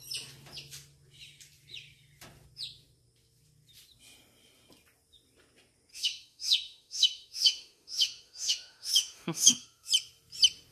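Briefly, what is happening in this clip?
Chicks a day or two old peeping. Scattered high peeps.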